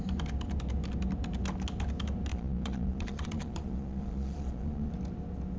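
Typing on a computer keyboard: a fast run of keystrokes lasting about four seconds, then a few single clicks near the end, over a steady low hum.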